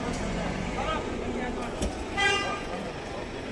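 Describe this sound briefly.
Car horn honking.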